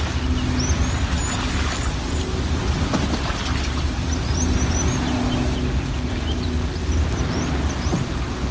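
Canada geese splashing water as they bathe on a pond, over a steady low rumble. Faint high chirps come a few times, and there is a sharp click near the end.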